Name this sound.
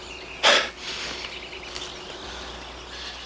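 forest ambience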